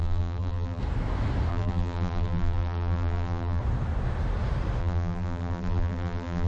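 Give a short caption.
A car driving, with a steady low rumble of road and engine noise.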